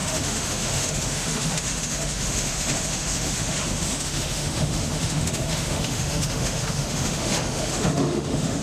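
1993 Zeno ZTLL 1600/1730 grinder running: a loud, steady mechanical din with a low hum under a dense, rapid crackling rattle.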